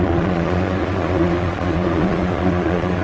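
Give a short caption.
A steady low mechanical hum with an even hiss underneath, holding level throughout.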